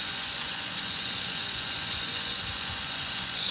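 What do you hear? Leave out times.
Small electric motors whining steadily as a miniature model chaff cutter runs, with a mechanical whirr and rattle from its belt-driven flywheel and gears. The pitch and loudness shift abruptly several times.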